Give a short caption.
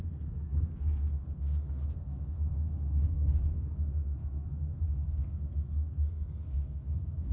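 Road noise heard inside a moving car: a steady low rumble of engine and tyres.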